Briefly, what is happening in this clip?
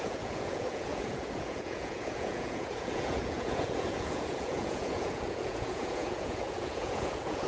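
Sea waves breaking over a rocky shore and surf churning between the rocks: a continuous rushing wash that swells and eases with each surge.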